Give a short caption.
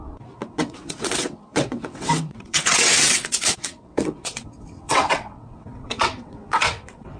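Plastic bathroom gadgets being handled, with irregular sharp clicks and taps.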